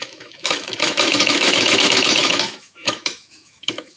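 Sewing machine running for about two seconds in a quick, even burst of stitches, sewing a seam along a shirt's collar band. A few light clicks follow.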